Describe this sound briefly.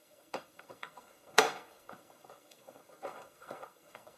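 18650 lithium-ion cells being pushed by hand into snap-together plastic cell holders, making scattered, irregular clicks and taps as the cells seat and lock.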